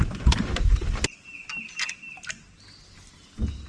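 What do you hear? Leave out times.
Knocking and clicking of gear being handled in a small fishing boat, a quick irregular run of sharp clicks over a low rumble.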